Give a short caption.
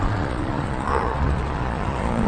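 City street traffic: cars and their engines passing in a steady, continuous rumble.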